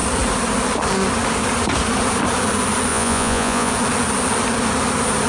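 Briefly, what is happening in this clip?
Honeybee swarm in flight: a steady, faint buzzing of many bees, with a few sharp ticks.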